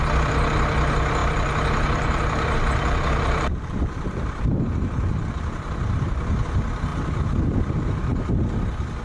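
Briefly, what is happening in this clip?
Fire truck's diesel engine idling steadily, with a few short hisses of air like air-brake releases.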